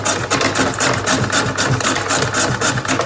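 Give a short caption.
Cake batter beaten by hand in a glass mixing bowl.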